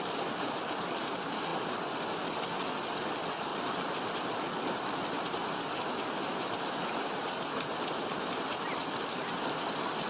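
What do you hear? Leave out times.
Small stream cascading down a steep rocky slope in white water, giving a steady, loud rush and splash.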